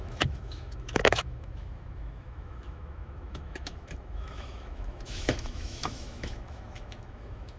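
A steady low hum with scattered knocks and rustles of a phone being handled and moved around, the loudest a short scrape about half a second in and a couple of knocks past the middle.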